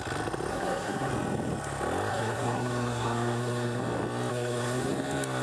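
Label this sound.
dirt bike engine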